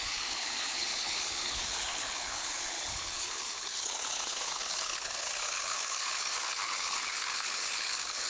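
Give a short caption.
Electric chainsaw running continuously and cutting through the branches and trunk of a dry tree. The motor whine dips and recovers in pitch several times.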